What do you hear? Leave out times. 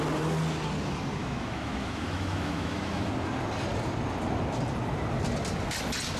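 City street traffic, with trolleybuses and cars driving past and a low hum that rises and falls as they go by.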